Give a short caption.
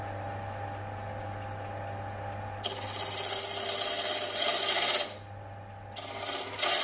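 Wood lathe running with a steady hum while a turning tool cuts a spinning wooden blank.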